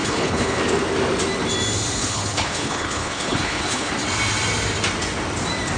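Chovyting CW-800HCB isothermal bag cutting machine running: a steady mechanical hum of rollers and film feed, with sharp clicks recurring every second or so as it cycles.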